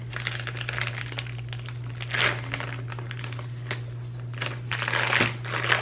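Plastic zip-top freezer bag crinkling as it is pressed shut along its zipper and then lifted and squeezed while full. The crinkles come in repeated bursts, louder and busier in the second half.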